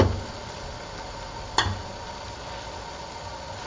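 A metal spoon knocks twice against the pan while stirring: once just after the start and again near the two-second mark. Under it, soup broth with shiitake mushrooms boils steadily in the pan.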